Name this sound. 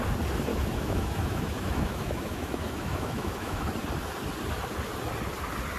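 splashing water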